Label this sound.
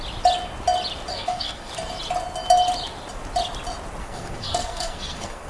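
animal bell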